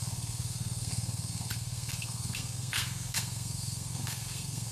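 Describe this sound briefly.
Machete blade chopping and cutting into green bamboo.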